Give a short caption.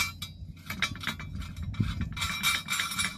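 Steel half nuts being put on and turned down the threaded bolts of a gate motor foundation plate: rapid metallic clicking and clinking in three spells, with short pauses between.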